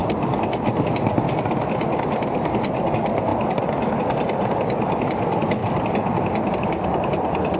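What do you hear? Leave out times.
Miniature steam locomotive running along its track, heard from on board: a steady running noise with fine rapid ticking from the wheels on the rail joints.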